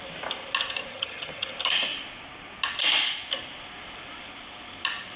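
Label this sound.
cassette deck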